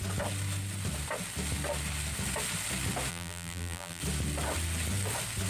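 Chopped okra frying in a little oil in a non-stick pan, hissing softly, while a wooden spatula stirs and scrapes it in short strokes about twice a second.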